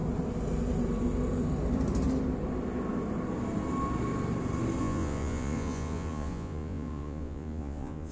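Steady low rumble of road traffic, with a brief click near the end.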